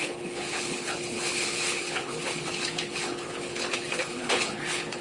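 Cabin of a passenger train standing at a station: a steady hum with scattered small clicks and knocks, and one sharp knock about four and a half seconds in.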